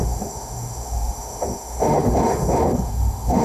Sound effects > Objects / House appliances
COMAv-Samsung Galaxy Smartphone, CU DVD Player, Close, Start, Run, Stop, Open Nicholas Judy TDC
A DVD player closing, starting, running, stopping and opening.
close, dvd, dvd-player, open, Phone-recording, player, run, start, stop